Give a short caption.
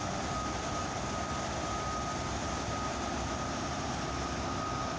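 Steady cabin noise of a bus driving through a road tunnel: tyre and engine noise that does not let up, with a thin steady high whine running through it.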